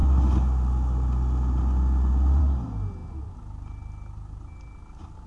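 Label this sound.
excavator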